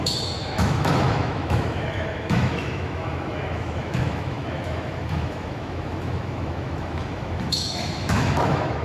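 Volleyball quick attacks in an echoing gym: a sharp slap as the ball is hit, then thuds of the ball striking and bouncing on the hardwood floor. Two such attacks come, one about half a second in and another near the end.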